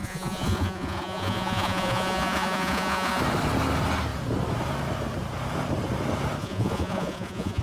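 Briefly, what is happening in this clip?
Forklift truck's engine running steadily.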